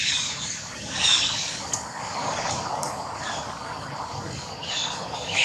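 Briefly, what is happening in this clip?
Outdoor ambience: scattered short, high chirping calls over a steady thin insect drone.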